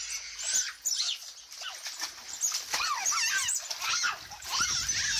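Wet inflatable vinyl toys squeaking as they are rubbed and squeezed, in many quick high squeaks, with water splashing in a paddling pool over the second half.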